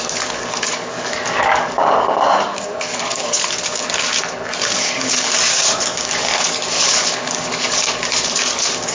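Aluminium foil crinkling and rustling as it is rolled up by gloved hands around a filling, in an irregular stream of small crackles, loudest about one and a half seconds in.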